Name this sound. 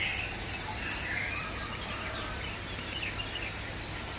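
insects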